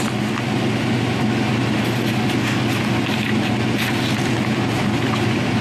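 Steady low room hum with a few faint paper rustles as the pages of an old paperback almanac are handled and turned by hand.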